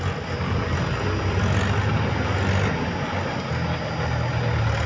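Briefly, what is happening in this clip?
Diesel engines running.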